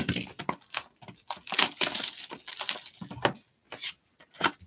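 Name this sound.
pack wrapper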